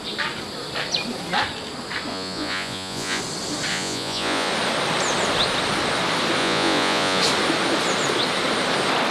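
Insects trilling steadily, with short high chirps over them. About four seconds in, this gives way abruptly to the steady rush of flowing stream water.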